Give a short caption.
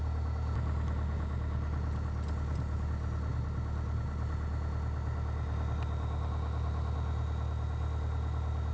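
Piper PA-28-161 Warrior's four-cylinder Lycoming O-320 engine and propeller running steadily, heard from inside the cockpit as an even, unchanging drone.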